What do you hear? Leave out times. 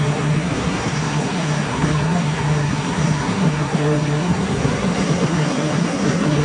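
A multi-station roll printing press running: a steady mechanical hum and rumble of its turning cylinders.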